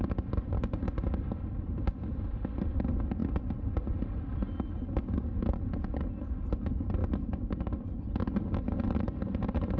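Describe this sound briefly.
Dense barrage of aerial firework shells bursting, many overlapping bangs and crackles in quick, irregular succession that run together into a continuous rumble.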